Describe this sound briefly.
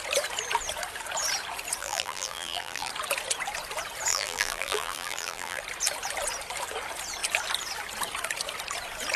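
A colony of white-eyes (pleci) twittering together: a dense, continuous mass of short, harsh 'ngrik' chirps from many birds at once, with thin high call notes over the top.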